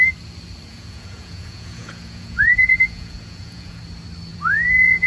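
A person whistling to call homing pigeons down into the loft: three whistles, each sliding up and then holding, the last and longest breaking into a quick flutter.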